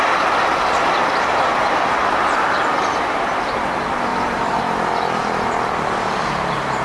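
Airbus A320 jet engines on final approach: a steady rush of engine noise that slowly fades as the airliner passes low and touches down on the runway.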